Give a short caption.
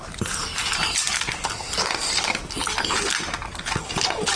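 A dog eating eagerly from a stainless steel bowl: a fast, irregular run of chewing and crunching, close up.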